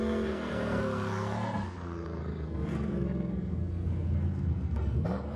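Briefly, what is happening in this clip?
Turbocharged two-valve 4.6-litre V8 of a Mustang Bullitt revving in the burnout box.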